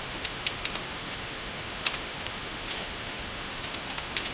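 Computer keyboard keystrokes, a few sharp clicks at a time with short gaps between, as figures are typed into a spreadsheet cell. The clicks are faint, over a low steady hiss.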